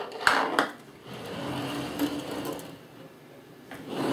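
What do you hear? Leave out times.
Hands handling a small flashlight bulb and thin wires on a desk.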